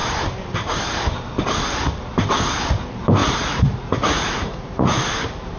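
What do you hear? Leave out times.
Hand squeegee stroking vinyl stripe film down onto a car's painted roof.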